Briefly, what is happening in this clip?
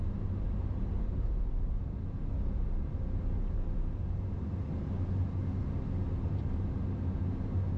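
Caterpillar 335 Next Gen excavator's diesel engine running steadily as the machine works.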